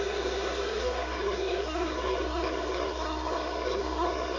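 Electric air compressor running with a steady, even hum.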